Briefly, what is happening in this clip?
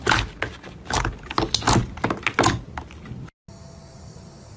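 Slime being kneaded, stretched and pressed by hand: soft squishing.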